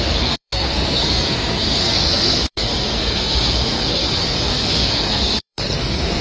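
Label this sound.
insects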